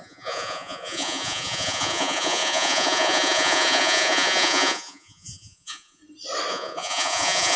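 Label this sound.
wood lathe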